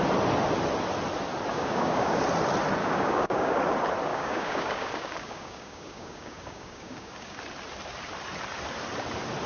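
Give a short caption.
Ocean surf.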